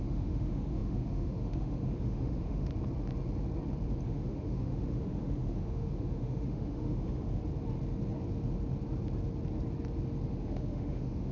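Steady low rumble of cabin noise inside a passenger plane descending to land, with a thin steady hum that grows stronger about three seconds in.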